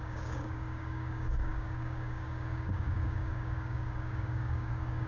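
Steady hum and hiss of a recording microphone's background noise, with a soft low thump about one and a half seconds in and a faint click about three seconds in.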